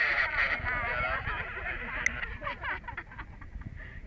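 A muffled, garbled voice coming over a two-way radio, too distorted to make out, fading toward the end, with one sharp click a little past two seconds in.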